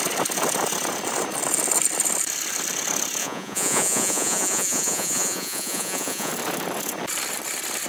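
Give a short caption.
A wood lathe running while a hand-held chisel cuts into the spinning workpiece and peels off long shavings. The cut makes a steady scraping hiss over the lathe's running, and its pitch shifts now and then as the tool moves.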